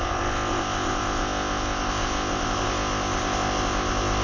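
Steady electrical mains hum and buzz in the microphone's sound system: a low drone with many buzzing overtones that does not change.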